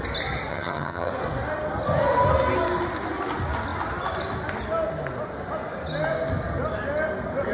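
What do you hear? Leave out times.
Basketball game in a gymnasium: many overlapping voices of players and spectators calling out and chattering, with a basketball bouncing on the court, all echoing in the large hall.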